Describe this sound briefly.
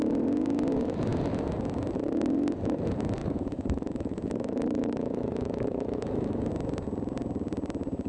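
Small dirt bike engine running while riding, settling into an evenly pulsing idle.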